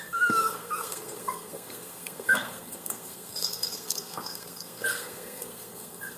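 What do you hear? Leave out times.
Miniature schnauzer puppies whimpering.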